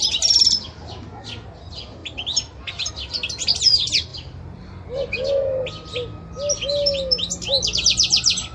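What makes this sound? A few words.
finch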